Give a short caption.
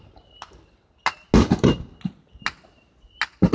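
Fireworks going off: dozens of sharp bangs at irregular intervals, some coming in quick clusters.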